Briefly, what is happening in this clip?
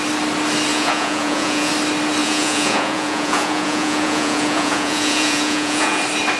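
Sawmill lumber-handling conveyors running: a steady machine hum under irregular knocks and clatter of boards riding and dropping on the chain conveyors.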